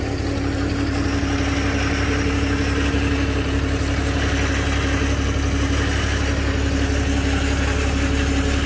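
Komatsu forklift's engine running at a steady speed close by, a constant low hum with no revving.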